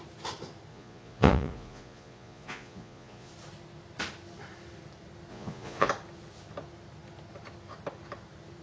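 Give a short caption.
Scattered knocks and clicks of handling, about ten in all.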